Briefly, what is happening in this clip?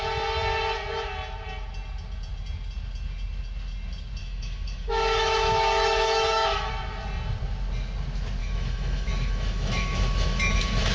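CSX diesel freight locomotive's multi-tone air horn sounding a string of blasts, mostly long with one short, the pattern used as a grade-crossing warning. It grows louder as the train approaches.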